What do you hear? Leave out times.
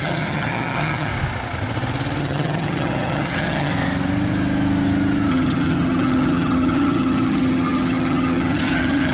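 A small vehicle engine running close by.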